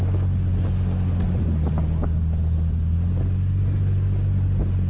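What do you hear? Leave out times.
Toyota truck's engine running in a steady low drone as it drives slowly through deep snow, with wind buffeting the microphone mounted outside on the truck's body.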